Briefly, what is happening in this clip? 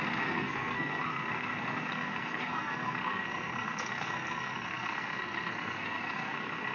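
Steady chatter of a crowd in a large hall, mixed with the running of radio-controlled model trucks and construction machines, with a faint steady high tone throughout.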